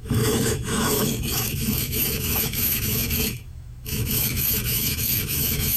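Steel knife blade, a reground CruWear Manix 2, stroked back and forth across a Venev resin-bonded diamond waterstone: a dry scraping rasp of quick sharpening strokes in two runs, with a short pause about three and a half seconds in. The edge is being ground at about 15 degrees to set an apex.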